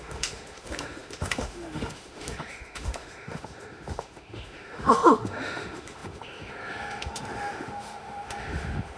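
Footsteps on a rocky mountain trail: irregular knocks of boots on stone and earth. A brief, louder voice sound comes about four and a half seconds in, and a thin, steady tone lasts about two seconds near the end.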